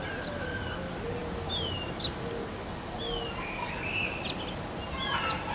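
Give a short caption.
Gambel's quail chicks peeping while brooded under the hen.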